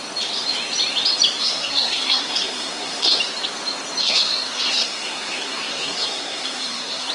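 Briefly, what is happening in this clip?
Shallow woodland stream running steadily over rocks, with several songbirds chirping and trilling.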